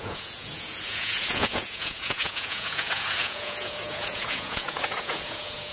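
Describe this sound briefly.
Compressed-air blow gun hissing as it blows MDF dust off a CNC-carved panel.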